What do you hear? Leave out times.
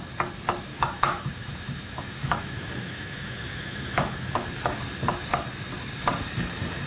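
Diced red onion and crushed garlic sizzling in oil in a stainless steel pot as they are sautéed, with a steady hiss. A wooden spoon stirring them knocks and scrapes against the pot in irregular clicks.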